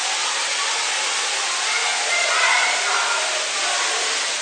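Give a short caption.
Steady rushing hiss filling the space.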